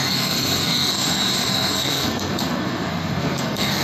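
Cordless metal T-blade hair clipper running steadily with its blade motor humming; its high whine fades for about a second and a half in the middle.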